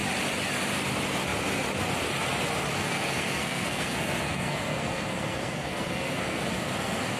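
Small waves washing up and draining back on a sandy beach, a hissing surge every few seconds. A faint low hum is heard underneath and fades after about a second.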